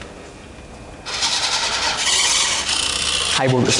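Servo motors in a homemade humanoid robot's arm driving it up into a handshake position: a rough, rasping mechanical whir that starts about a second in and lasts about two seconds.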